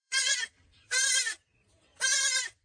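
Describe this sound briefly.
A loud warbling cry.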